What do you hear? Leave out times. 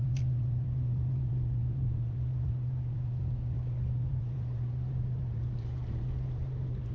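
Electric Minn Kota trolling motor running with a steady low hum.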